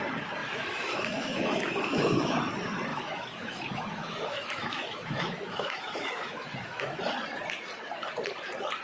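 River water rushing and splashing past the side of a narrow boat going through shallow rapids, with a few brief sharp clicks.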